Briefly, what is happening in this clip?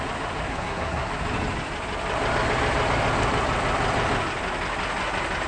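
Kato truck crane's diesel engine running as the crane is driven into position, its level swelling and easing.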